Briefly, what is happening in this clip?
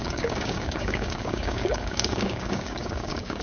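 Steady rain falling: a dense hiss of countless drops splashing.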